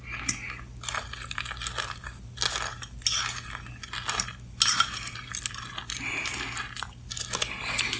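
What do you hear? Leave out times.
A metal fork stirring sauce into a bowl of cereal balls in milk.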